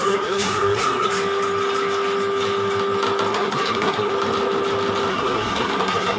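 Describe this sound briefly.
Electric drain-cleaning machine running steadily, spinning its spiral steel cable down a clogged bathroom floor drain, with a constant motor whine.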